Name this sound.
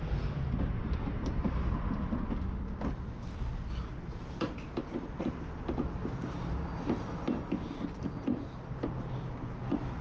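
hand tools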